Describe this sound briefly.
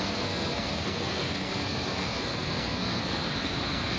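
Mandakini river rapids rushing through a narrow rock gorge.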